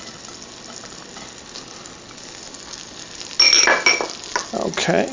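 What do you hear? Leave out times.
Butter and brown sugar sizzling faintly in a cast-iron skillet as they melt to caramelize, with utensils stirring, scraping and knocking against the pan.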